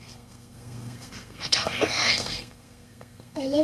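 A girl whispering for about a second, a breathy sound with no voice in it; she begins speaking aloud near the end.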